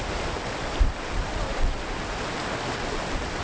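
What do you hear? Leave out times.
Two-tiered fountain with many water jets splashing steadily into its basin, a constant rushing wash of falling water.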